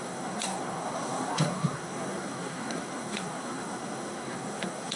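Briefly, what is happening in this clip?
Scattered sharp clicks and light knocks of tent poles and fittings being handled while a tent is pitched.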